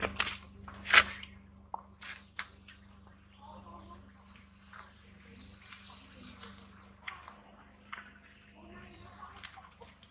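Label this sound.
bird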